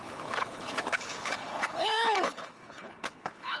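Skateboard wheels rolling on concrete with several sharp clacks of the board in the first two seconds, then a man laughing about two seconds in.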